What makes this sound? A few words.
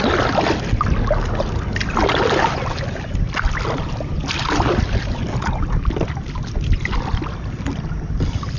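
kayak paddle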